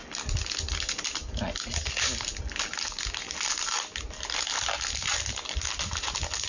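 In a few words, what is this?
foil wrapper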